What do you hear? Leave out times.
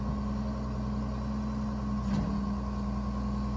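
Mack MR rear-loader garbage truck's diesel engine slowing as the truck pulls up, with a short air-brake hiss.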